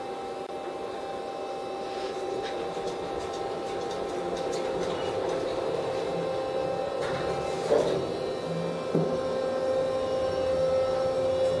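Kone elevator cab's ventilation fan humming steadily with a few fixed whining tones; to a knowing ear it sounds like an Otis fan.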